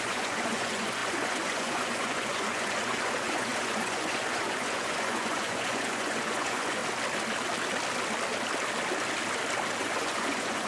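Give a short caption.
A stream of running water flowing steadily, an even, unbroken rush of water.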